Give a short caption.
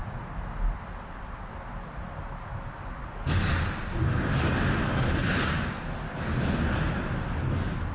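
Door lock hardware being worked by hand: scattered sharp metallic clicks and knocks.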